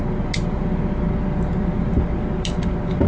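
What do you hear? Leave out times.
Scattered light clicks and knocks from handling a dismantled Uberti 1875 Outlaw single-action revolver: metal parts tapping together and set down on a towel-covered table, about six in all.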